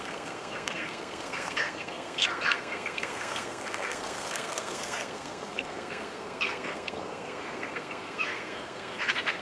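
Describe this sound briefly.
Soft, repeated breaths blowing into a jute-twine tinder nest around smouldering char cloth, coaxing the ember toward flame. Birds chirp in short, scattered calls throughout, and these are the loudest sounds.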